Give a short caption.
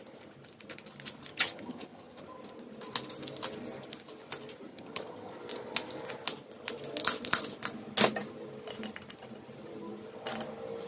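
Hands handling and fitting small plastic and metal parts of a homemade toy car (toy motors, wheels, wire axles, aluminium can pieces): scattered clicks, taps and short scrapes.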